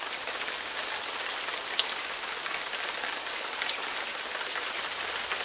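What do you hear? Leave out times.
Steady rain-like hiss with scattered faint ticks, a looped background track.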